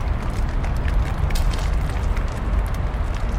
path of seasons, vineyard, piramida, maribor - ice chips
small parts of ice, crows, traffic hum
Slovenia, 5 February 2014